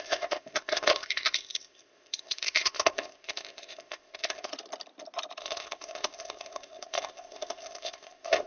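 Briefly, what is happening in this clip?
Heathkit MM-1 multimeter's bakelite case being fitted back over its chassis and screwed shut: a run of small clicks, scrapes and light rattles as the case slides on and the screws are driven.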